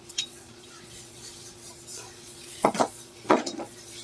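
Metal motorcycle engine parts clinking and knocking as they are handled and set down: a light click near the start, then two louder clattering knocks about three seconds in.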